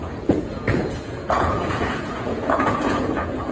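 Bowling alley clatter: a bowling ball rolling down the lane after release and pins crashing, with several sudden knocks and crashes over a steady rumble from balls and pins on neighbouring lanes.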